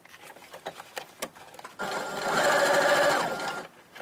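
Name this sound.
sewing machine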